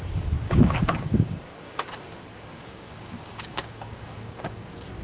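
Hands handling a USB charging cable and plastic plugs: a cluster of knocks and rustles about a second in, the loudest part, then a few sharp separate clicks.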